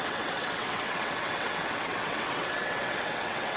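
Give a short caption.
Helicopter cabin noise in fast forward flight, heard from inside the cockpit: a steady rushing drone with thin, constant high-pitched whines over it.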